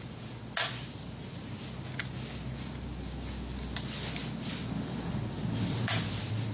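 Leaf shutter of a Ricohflex twin-lens reflex camera, a Citizen MV, released by hand: two sharp clicks about five seconds apart, with a couple of fainter clicks between them.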